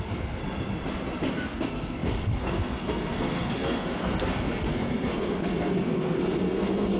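Deutsche Bahn Intercity train passing close by, its passenger coaches' wheels clicking over the rail joints in a steady clickety-clack. It grows louder as the coaches go by, and a low hum builds near the end.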